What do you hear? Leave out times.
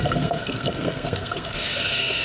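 A scuba diver breathing through a regulator underwater.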